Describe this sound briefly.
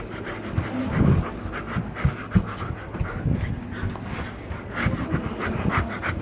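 A person panting rapidly and heavily, out of breath after a set of burpees, with the thumps and rustle of the phone and a plush toy being handled.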